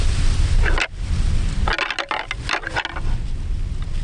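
Antler rattling: clicking, grinding clashes in clusters, densest from about two to three seconds in, imitating two bucks sparring to draw in a rutting buck. Wind rumbles on the microphone in the first second.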